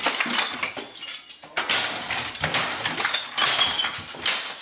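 A dense jumble of clinks and rattles from small hard objects striking one another, with brief ringing tones after some strikes.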